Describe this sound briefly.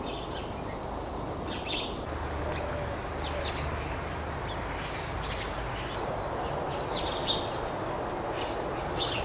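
Outdoor ambience: a steady low rush with scattered short bird chirps.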